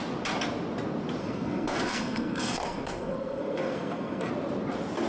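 Car assembly plant ambience: a steady background hum with irregular sharp metallic clicks and clanks, the loudest a little under two and a half seconds in.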